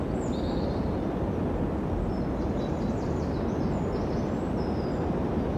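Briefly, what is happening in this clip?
Steady outdoor ambience, a constant low rush.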